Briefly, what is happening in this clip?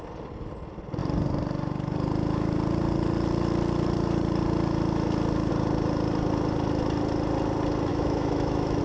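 Harbor Freight 6.5 hp clone single-cylinder engine on a mini trike with a torque converter.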